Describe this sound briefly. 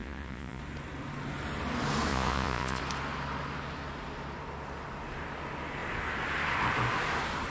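Wind buffeting the microphone of a camera on a moving bicycle, with motor vehicles passing several times, each a slow swell of engine and tyre noise that rises and fades, one of them a small pickup truck.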